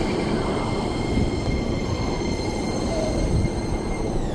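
Keio 8000 series electric train rolling slowly alongside the platform and braking to a stop, with a dense rumble of wheels on rail. Several high whining tones hold steady, then slide down together in pitch near the end as the train halts.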